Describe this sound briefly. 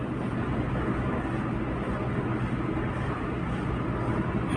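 Steady road and engine noise inside a car cruising on a highway, with a constant low hum.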